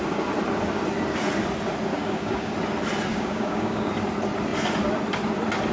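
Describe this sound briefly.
Wire-mesh welding machine running in a workshop.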